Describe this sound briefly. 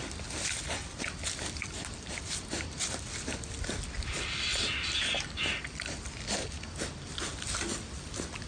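A piglet chewing and smacking on banana peel, with many sharp, irregular mouth clicks.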